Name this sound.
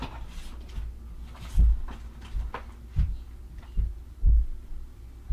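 upstairs thuds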